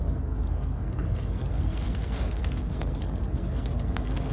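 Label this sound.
paper wrapper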